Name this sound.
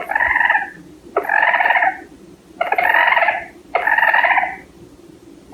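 animal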